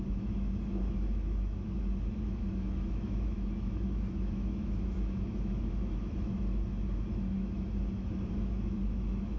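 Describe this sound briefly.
NS VIRM double-deck electric intercity train running at speed, heard from the driver's cab: a steady rumble of wheels on track with a constant low hum over it.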